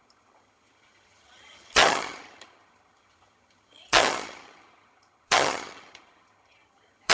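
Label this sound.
pistol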